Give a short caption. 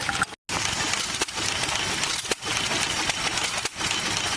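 Vintage single-cylinder stationary engine running with a fast, regular beat.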